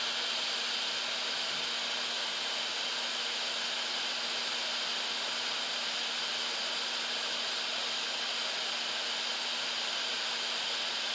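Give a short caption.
Steady hiss of HHO gas and hexane burning at a stove's brass burner jets, with the compressed air feed shut off.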